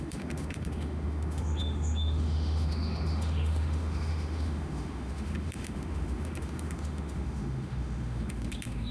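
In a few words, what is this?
squirrel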